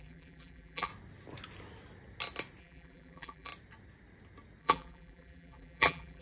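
Snap-ring pliers working a steel retaining clip into the groove of a newly pressed ball joint: a scattering of sharp metallic clicks, about eight, at uneven intervals, the loudest two near the end.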